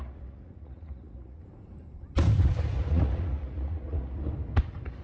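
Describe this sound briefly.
Aerial firework shells bursting very close by.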